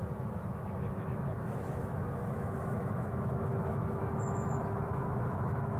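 Airbus A380's four jet engines running as the airliner taxis: a low steady rumble with a steady hum, slowly growing louder.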